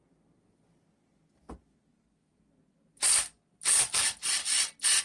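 A single click, then a Makita cordless driver run in five short trigger bursts from about three seconds in, working a bolt loose while the mini-bike's exhaust and stock engine are being removed.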